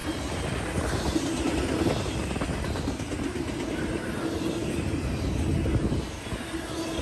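Double-stack intermodal freight cars rolling past close by: a steady rumble and clatter of steel wheels on the rails, with a faint held tone underneath.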